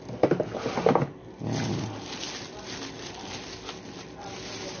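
Plastic bag crinkling and rustling as a sound bar is slid out of it and unwrapped by hand.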